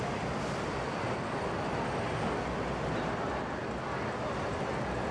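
Steady din of a crowded bus interchange: bus engines running with a low hum, under the murmur of a large crowd of waiting passengers.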